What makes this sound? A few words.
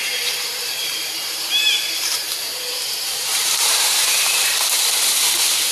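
monkey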